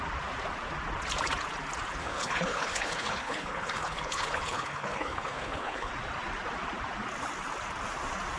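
Shallow stream running over stones in a steady rush, with a few light clicks and splashes in the first half.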